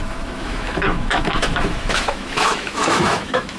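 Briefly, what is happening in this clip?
A large bit boring a hole into plywood: irregular crunching and scraping of wood being cut.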